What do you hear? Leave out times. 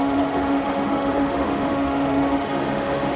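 Running noise of a Shōnan–Shinjuku Line commuter train heard from inside the carriage at speed: a steady rumble with a constant hum.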